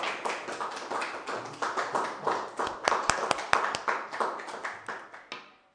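Audience applauding: many dense, irregular hand claps that die away and are cut off near the end.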